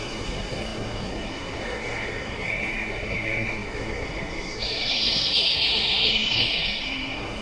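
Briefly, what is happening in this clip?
Bird calls and chirps, an opening forest soundscape, over a steady hall hum.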